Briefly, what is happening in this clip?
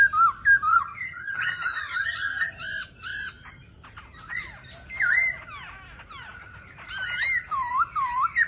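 Caged laughingthrushes (khướu) singing: loud, varied phrases of rapid repeated whistled notes and trills.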